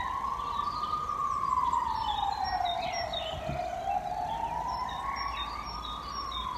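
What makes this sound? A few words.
siren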